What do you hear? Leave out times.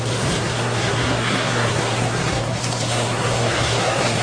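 Water spraying from a hose into a window air conditioner's blower housing, a steady hiss and splash over a steady low mechanical hum.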